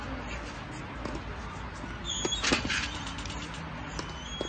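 Tennis racket hitting a ball once, a sharp pop about halfway through, with a few faint ticks of play around it, over a steady low rumble.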